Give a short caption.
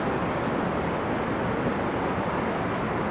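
Steady rush of falling and churning water from the Düden Waterfall and its river rapids.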